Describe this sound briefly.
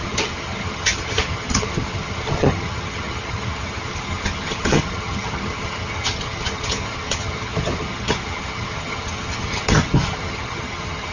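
Topps Chrome Sapphire trading cards being handled and flipped through by hand: faint, irregular clicks and light rustles of glossy cardstock.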